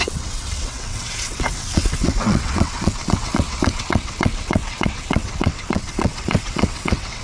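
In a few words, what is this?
pick mattock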